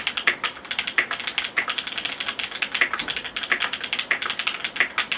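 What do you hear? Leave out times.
Mechanical keyboard typing test: lubed Massdrop Holy Panda tactile switches under GMK keycaps, on an FR4 plate in a Duck Orion V3 board.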